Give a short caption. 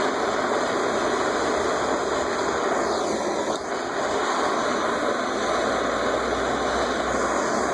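Handheld gas torch flame hissing steadily as it heats an aluminum snow shovel blade to brazing temperature for an aluminum brazing rod.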